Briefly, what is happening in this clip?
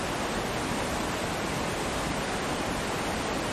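Steady rushing-water noise, like a waterfall, running unchanged as a background track.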